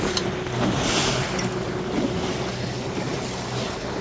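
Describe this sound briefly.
Engine of the coach's motor boat running steadily under way through chop, with wind buffeting the microphone and waves washing and slapping against the hull.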